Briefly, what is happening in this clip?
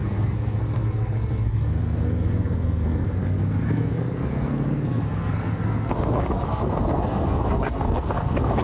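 Car on the move.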